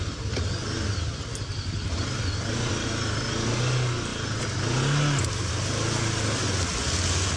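Bristol Venturi 500 motorcycle engine running at low speed over river stones, with two short throttle swells about halfway through.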